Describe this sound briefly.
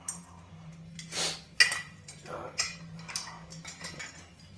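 Steel parts of a weightlifting loading pin and its crossbar attachment clinking and clanking together as the attachment is fitted onto the pin tube: a string of sharp metallic clicks and taps.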